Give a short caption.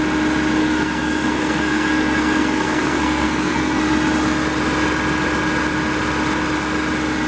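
The Yanmar 3TNV84T turbocharged three-cylinder diesel engine of a 2010 John Deere 7500 E-Cut mower running steadily at a constant speed.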